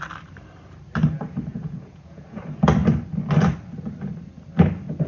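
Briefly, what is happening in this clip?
Puzzle packaging being handled.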